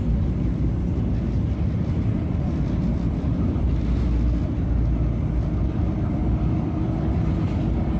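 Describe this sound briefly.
Manila LRT Line 1 light-rail train running along its elevated track, heard from inside the car.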